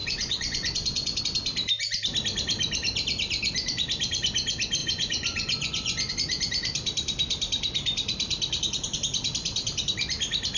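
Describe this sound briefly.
Lovebird calling.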